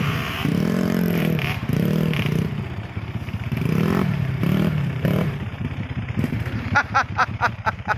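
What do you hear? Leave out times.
Trail motorcycle engines revving hard and unevenly under load, their pitch swinging up and down as the bikes climb a steep, rutted dirt track.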